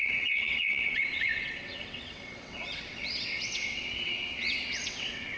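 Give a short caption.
Small birds chirping and twittering in a steady chorus of short, high calls.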